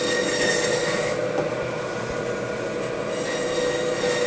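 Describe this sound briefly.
Meat-cutting bandsaw running with a steady whine while its blade saws the vertebrae off a beef rib section. A harsher hiss of cutting swells and fades in three stretches as the rib section is pushed through the blade.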